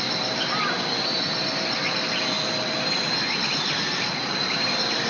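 A chorus of insects in the grass, their steady high-pitched trill running unbroken, with a few faint chirps over it.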